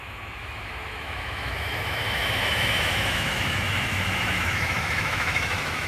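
Regional Express train of red double-deck coaches hauled by a class 146 electric locomotive passing through at speed: a rushing rumble of wheels on rail that builds to its loudest about halfway through, then eases as the last coaches go by.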